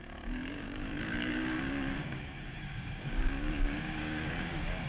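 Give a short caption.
Motocross bike engine revving up and down as the rider accelerates and backs off around a dirt track, heard from an on-board GoPro, with frequent low buffeting thuds.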